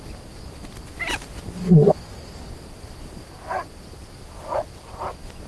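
Film soundtrack played backwards: a low background with a faint steady high whine, broken by a few short voice-like sounds. The loudest of them, about two seconds in, sweeps sharply in pitch.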